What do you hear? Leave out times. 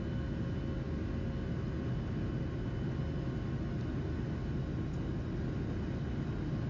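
Inside the cabin of a Boeing 737-700 climbing after takeoff: its CFM56-7B turbofan engines and the rushing airflow make a loud, steady rumble, with a faint steady whine over it.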